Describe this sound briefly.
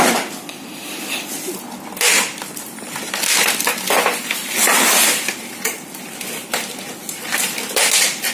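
Thin plastic reflector sheet of an LED TV backlight being handled and pulled off the LED strips on the metal back panel.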